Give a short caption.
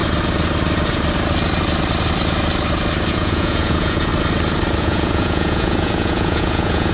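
Small engine running steadily at a constant speed, driving the air compressor that feeds the diver's air hose.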